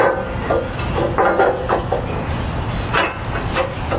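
Steel off-road bumper parts knocking and scraping together as the hitch-receiver center section is worked into place against a bumper wing. There are a handful of short clanks with brief ringing, spread through the few seconds.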